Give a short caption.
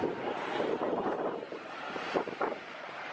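Wind buffeting the microphone over the running engines of slow-moving vehicles in a convoy.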